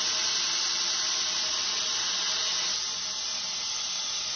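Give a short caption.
Belt grinder running while a high-carbon steel knife blank is ground against the belt over the contact wheel.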